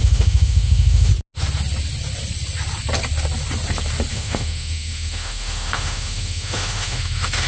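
A pulsing low rumble that cuts off abruptly about one and a half seconds in, then a steady high hiss with scattered light ticks and taps.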